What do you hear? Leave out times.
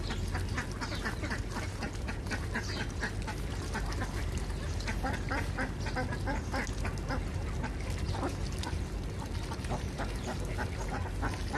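Ducks quacking in a steady run of short, quick calls, over a low steady hum.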